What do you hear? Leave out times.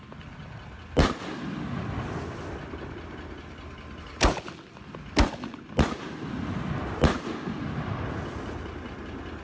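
Epic Thunder consumer canister shells firing and bursting in the air: about ten sharp bangs at uneven intervals, with a low rumble lingering between them.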